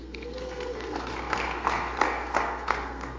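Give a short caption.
Congregation applauding.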